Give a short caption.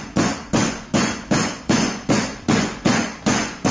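Metal meat tenderizer pounding chicken breast through plastic wrap on a plastic cutting board.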